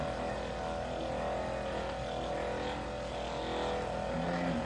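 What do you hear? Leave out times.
Handheld percussion massage gun running steadily, its motor buzzing as it is pressed against a person's back.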